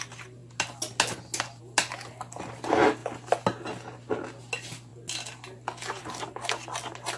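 A spoon clinking and scraping against the bowl while thick cake batter is stirred, in quick irregular taps with a louder knock about two and a half seconds in.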